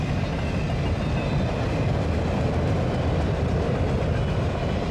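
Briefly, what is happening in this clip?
A Canadian National diesel freight locomotive grows louder as it approaches.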